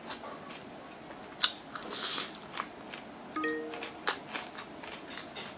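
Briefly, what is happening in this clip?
Close-miked eating of crispy fried chicken.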